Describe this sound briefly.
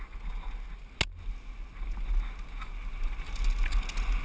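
A mountain bike descending a rough downhill trail, picked up by a camera mounted on the rider or bike: a steady low rumble of wind and riding noise, broken by frequent sharp knocks and rattles as the bike hits bumps, roots and rocks.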